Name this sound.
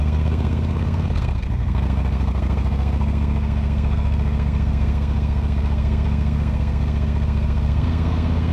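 motorcycle engine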